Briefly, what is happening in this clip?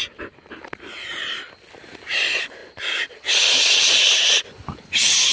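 A hunting dog with its head pushed into an animal's burrow, snorting and blowing hard in a series of loud breathy blasts.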